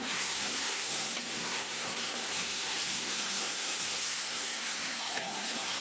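Loud, steady sizzling of rice noodles, bean sprouts and shrimp frying on a hot flat-top steel griddle, with metal spatulas clicking and scraping on the steel as the food is tossed. The sizzling sets in abruptly just after the start.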